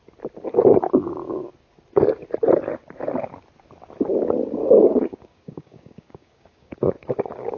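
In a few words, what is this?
stomach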